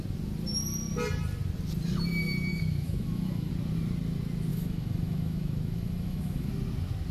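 Steady low outdoor rumble, with a brief vehicle horn toot about a second in and a few short high tones around it.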